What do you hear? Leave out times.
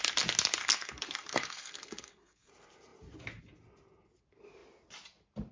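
Aerosol can of black primer spraying onto the bare metal back of an excavator seat.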